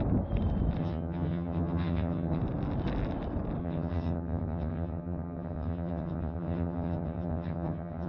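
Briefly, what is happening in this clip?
Wind rushing over the microphone of a bicycle-mounted camera while riding, with tyre and road noise underneath.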